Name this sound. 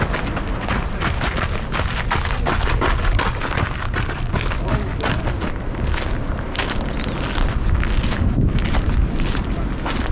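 footsteps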